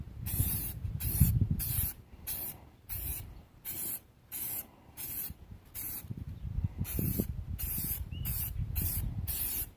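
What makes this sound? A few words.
spray can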